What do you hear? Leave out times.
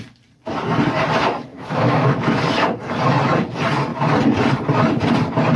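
Hand rebate plane cutting a rebate along cherry picture-frame stock in quick back-and-forth strokes.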